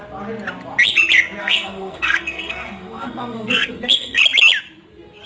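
Red-whiskered bulbul kept as a decoy bird calling from its trap cage in several short bursts of quick, sweeping notes, the loudest between about three and a half and four and a half seconds in.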